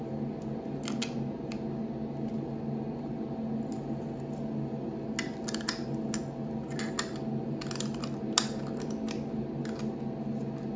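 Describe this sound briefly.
Scattered small clicks and taps of hard plastic as an LED teeth-whitening mouthpiece and its light unit are handled and the unit's button is pressed.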